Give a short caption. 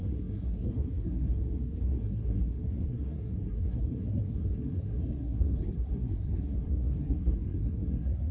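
Steady low rumble of cabin noise inside an Airbus A321 on final approach: its jet engines and the airflow over the fuselage.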